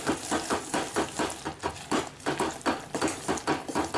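Steel spoon scraping and knocking against a stainless steel pot, stirring roasted peanuts and watermelon seeds into thick jaggery syrup: a quick, even run of scrapes, about four to five a second.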